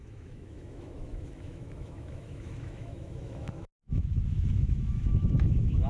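Wind buffeting the microphone: a steady low rumble that slowly grows, cuts out for a moment about four seconds in, then comes back louder.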